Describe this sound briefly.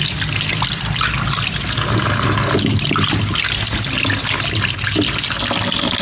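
Tap water running and splashing over duck eggs in a plastic colander in a steel sink as hands rub them, rinsing off soap.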